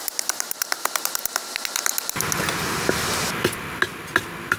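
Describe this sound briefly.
A nata (Japanese hatchet) chopping down a wooden stick held upright on a chopping block, roughing out a spoon blank.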